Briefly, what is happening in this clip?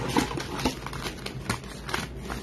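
Packaging of a trading-card Mega box being opened: cardboard and pack wrappers crinkling and tearing in irregular crackles.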